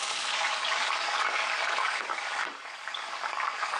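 Shredded Chinese kale leaves deep-frying in a wok of hot oil, just dropped in: a loud, dense sizzle and crackle as their water boils off. It eases a little after about two and a half seconds.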